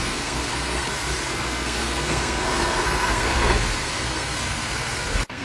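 Beef, carrots and cauliflower in oyster sauce and beef broth sizzling in a nonstick frying pan: a steady hiss that cuts off just before the end.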